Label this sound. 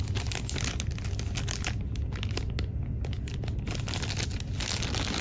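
plastic packet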